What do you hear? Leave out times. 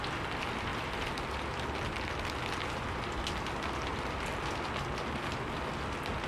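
Steady rain on a sheet-metal roof: a continuous hiss with many sharp ticks of single drops striking the metal.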